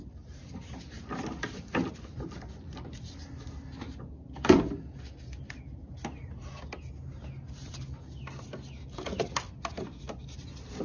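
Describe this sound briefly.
Hand ratchet with a 15 mm socket on an extension, clicking in repeated rasping strokes as it backs out the upper engine mount nuts.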